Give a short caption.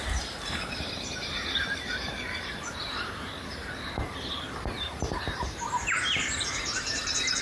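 Birds calling and chirping over faint outdoor background noise.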